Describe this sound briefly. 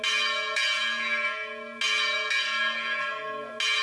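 Church bells ringing the first call to Sunday mass.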